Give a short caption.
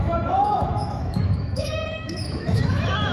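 A basketball being dribbled on a hardwood gym floor, with voices calling out over the play, all echoing in a large gym.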